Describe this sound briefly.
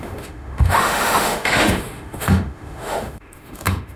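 Notebooks and papers handled on a desk: paper rustling and sliding, with soft taps and knocks as a spiral notebook and a folder are moved and set down.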